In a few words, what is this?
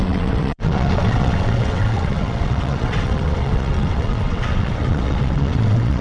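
ambient noise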